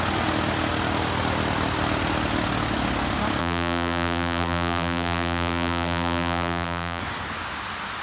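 A Cessna's piston engine and propeller running, then shutting down: the engine sound thins about halfway through and dies away about six and a half seconds in, leaving a steady hiss.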